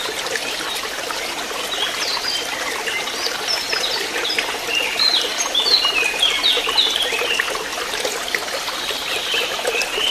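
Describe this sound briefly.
Steady running water like a stream.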